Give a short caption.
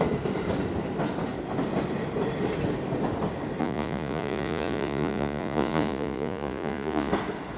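R46 subway train accelerating out of a station.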